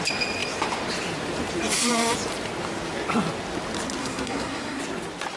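Indoor tennis court ambience during practice: a low steady background with a few sharp clicks of balls and rackets. About two seconds in there is a short, buzzing squeak.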